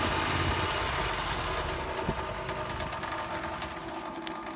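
Wood-Mizer portable sawmill's engine running steadily, growing gradually fainter.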